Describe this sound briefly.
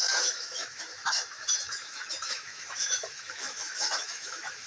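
Tuna frying in oil in a pan: a steady sizzle with irregular crackling pops of spattering oil.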